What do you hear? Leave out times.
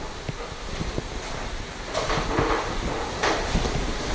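Jazzy Elite HD power wheelchair turning in place under its electric drive motors, running quietly, with footsteps of someone walking alongside on a hard floor.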